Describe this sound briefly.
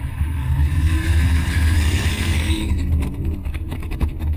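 BMW 130i's 3.0-litre inline-six engine revving hard, the revs climbing and falling as the car drifts, heard from a camera on the outside of the car with wind on the microphone.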